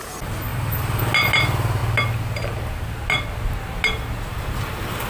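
Glass mixing bowl clinking as it is handled and tipped: about five sharp, ringing knocks of glass on glass, two close together near the start and the last about three and a half seconds in.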